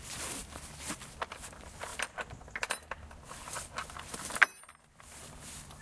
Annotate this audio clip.
furtka2,2020hawick
I recorded this while searching for farm sounds. On the recording you can hear footsteps in the grass, then the opening of the latch in the gate to the field and then further steps. This short recording was made during a sound search in the Scotish Border area of Scotland. I recorded on the Zoom H5 handy recorder, I used Superlux headphones. Sound recording on SanDisk ultra 32Gb card. Enjoy and have a great time for everyone. Best regards :)